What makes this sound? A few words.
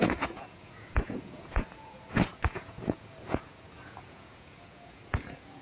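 handling noise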